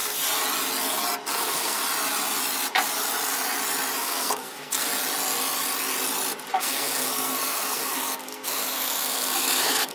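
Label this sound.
spray foam can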